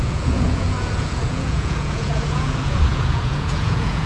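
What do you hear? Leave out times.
Outdoor ambience.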